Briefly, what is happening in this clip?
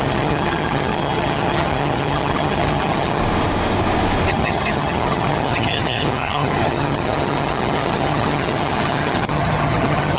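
Hino tow truck's diesel engine and tyre noise heard inside the cab at highway speed: a loud, steady low drone.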